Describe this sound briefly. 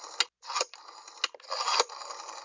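Rotary telephone dial being turned and whirring back, a string of sharp mechanical clicks and short clicking rattles, repeated several times as a number is dialled.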